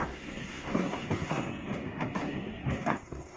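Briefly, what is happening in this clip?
XY GU 27 napkin tissue bag packing machine running, a steady mechanical hum broken by irregular sharp clacks from its moving parts.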